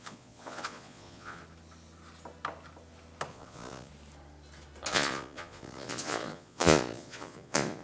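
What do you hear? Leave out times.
Front panel of a top-loading washing machine knocking and bumping against the cabinet as it is fitted back into place.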